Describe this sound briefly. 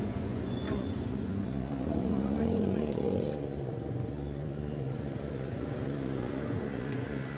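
Street traffic: cars running along a city road.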